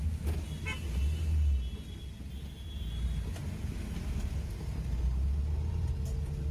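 A Maruti Suzuki Gypsy King heard from inside its cabin while driving on a wet road, a steady low engine and road drone. Horn toots from nearby traffic sound from about a second in to the middle.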